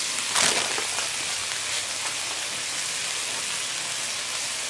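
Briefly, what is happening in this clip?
Chicken and vegetable stir-fry sizzling steadily in a steel wok over a charcoal fire, swelling to a louder hiss a few times. Now and then the metal wok shovel clicks and scrapes against the pan.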